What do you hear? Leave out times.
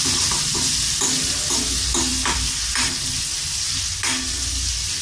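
Chopped shallots and green chillies sizzling in hot oil in a wok.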